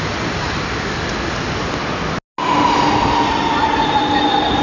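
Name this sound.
metro train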